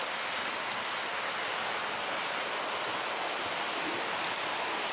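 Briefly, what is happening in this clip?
H0 gauge model train running along the track, heard from a camera riding on its front: a steady rushing noise of wheels on rails and running gear.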